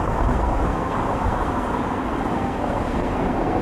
Berlin: Vermessungspunkt Friedel- / Pflügerstraße - Klangvermessung Kreuzkölln ::: 09.12.2012 ::: 05:41
Berlin, Germany, 9 December 2012, ~06:00